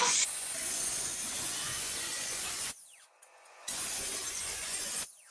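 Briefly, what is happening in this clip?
Angle grinder with a cutting disc slicing through a steel exhaust tube along a marked line.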